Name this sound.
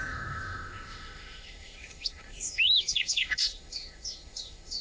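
birdsong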